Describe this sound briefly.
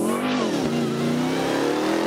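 Ram TRX's supercharged 6.2-litre V8 revving hard under acceleration, its pitch climbing and falling several times.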